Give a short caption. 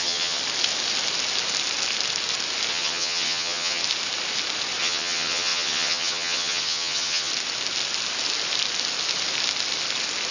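Pork belly and enoki mushrooms sizzling on a hot griddle pan over a gas burner.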